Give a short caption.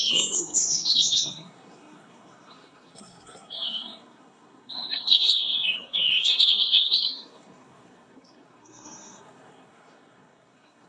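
European robin singing.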